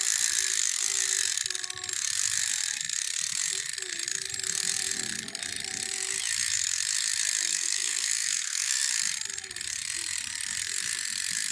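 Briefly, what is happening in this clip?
Cicada calling.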